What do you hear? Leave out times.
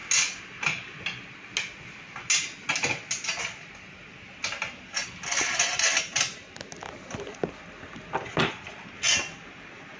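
Small metal bolts and wing nuts clinking and scraping against the heat press's textured steel plate as they are fitted by hand: irregular clicks and short rattles, with a few louder knocks.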